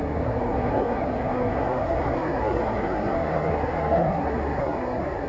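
Engine of a lifted Jeep Cherokee off-roader running steadily as it drives past through mud.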